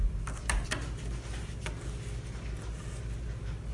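Handling noise: a few light taps and clicks as small plastic toy figures and a toy car are moved about on carpet, with a low rumble from the handheld phone and a bump just after the start.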